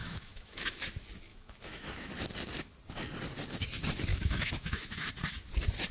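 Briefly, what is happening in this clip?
Fingernails scratching and rubbing the fuzzy face of a foam sponge held right up to a microphone, giving a rough, crackly scratching.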